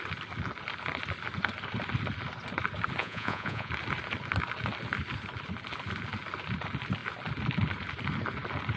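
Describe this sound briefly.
Bicycle riding along a forest path: tyre noise with a dense, irregular patter of small clicks and knocks from the rough surface and the bike.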